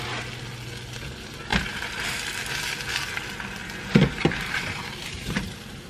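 Food sizzling in a hot nonstick frying pan, a steady hiss that grows louder about one and a half seconds in, with a few sharp taps of a spatula against the pan.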